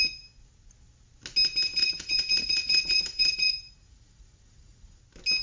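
Microwave oven keypad beeping as a 10-minute timer is set: one beep, then a quick run of about a dozen beeps, about five a second, and a last single beep near the end.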